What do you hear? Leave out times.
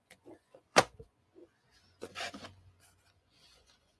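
Handling noises as comic books are picked out of a shipping box.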